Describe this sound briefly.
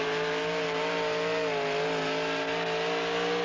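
Two-wheel-drive pulling truck's engine held at full throttle with a steady high-pitched drone as it drags the weight-transfer sled.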